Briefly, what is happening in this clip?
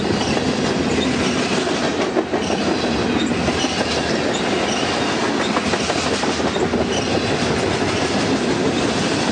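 Freight cars of a manifest train (boxcars, tank cars and autoracks) rolling steadily past at close range: a continuous rumble and rattle of wheels clicking over the rail joints, with short high wheel squeals.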